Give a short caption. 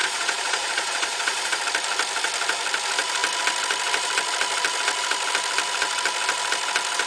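Toyota 9060 electric sewing machine stitching a row of decorative stitches through denim.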